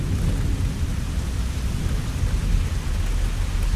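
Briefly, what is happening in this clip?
Steady rain falling, with a low rumble of thunder that swells and fades a few times.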